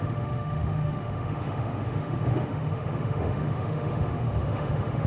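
Steady low background rumble with a constant thin whine running through it.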